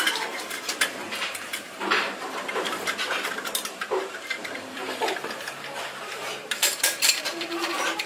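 Irregular metal clinks and clicks of parts being handled on a workbench while an electric motor is assembled: the terminal box cover fitted onto the motor housing and screwed down, with a dense run of clicks a little after the middle.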